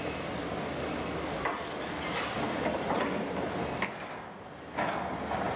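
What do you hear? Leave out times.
Liebherr 974 demolition excavator's diesel engine running steadily, with sharp metal clanks and scraping from its demolition attachment working on steel tank scrap.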